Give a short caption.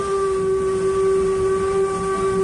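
Steam locomotive No. 475's whistle blowing one long, steady blast, heard close by from the train, over the low rumble of the moving train.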